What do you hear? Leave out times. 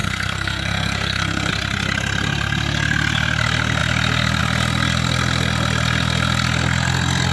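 Farm tractor's diesel engine running steadily while pulling a tillage implement through a wet paddy field.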